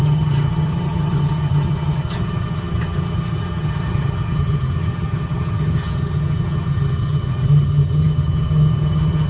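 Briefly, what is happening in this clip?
Z 20500 double-deck RER electric train running, heard from the cab.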